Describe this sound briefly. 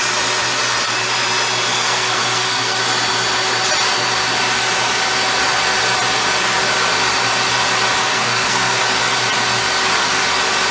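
SKIL 10-inch jobsite table saw running at full speed with a steady, loud whine as a board is fed through the blade.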